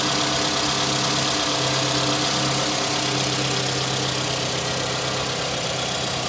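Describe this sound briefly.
Toyota RAV4's 2.4-litre 2AZ-FE four-cylinder engine idling steadily, heard close to the engine bay.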